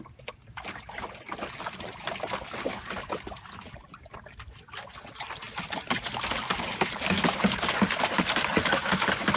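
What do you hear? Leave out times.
Siberian husky pawing and splashing in rainwater inside a plastic storage tub: sloshing water in long bursts, with two short pauses.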